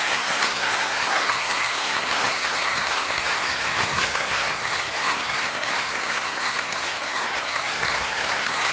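Crowd applauding steadily, a long ovation that doesn't let up.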